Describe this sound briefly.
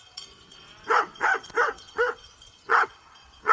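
Great Pyrenees sheep dog barking at an intruder to guard its flock: about ten short, sharp barks in three quick clusters.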